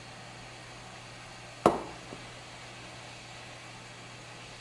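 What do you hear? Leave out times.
Steady low hum and hiss of a hot-air rework station's handpiece blowing air at a flight controller board.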